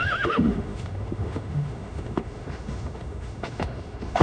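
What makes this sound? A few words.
horse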